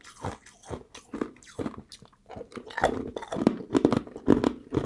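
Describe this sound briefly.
Close-miked crunching of hard ice being bitten off a frozen cluster and chewed.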